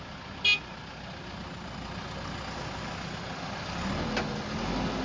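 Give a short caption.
Diesel engine of a JCB 3DX backhoe loader running, revving up and settling again several times under hydraulic load as the front bucket is worked, with water churning around the machine.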